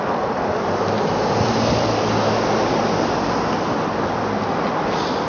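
Steady rushing wind noise on the microphone while cycling along a road. A faint low engine hum of traffic rises a little in the first half.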